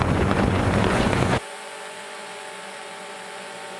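Quadcopter drone motors and propellers. For the first second and a half it is loud and rough with a low hum, as picked up by the drone's own onboard microphone. After a sudden cut it becomes a quieter, steady hovering whine of several held pitches, heard from the ground.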